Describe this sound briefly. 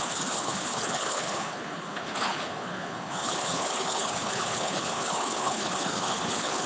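RIMAC R242 automatic quilt-binding machine running: the sewing head and its motors make a steady whir.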